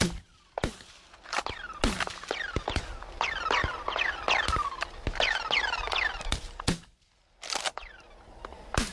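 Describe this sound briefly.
12-gauge shotgun shots at a dove hunt.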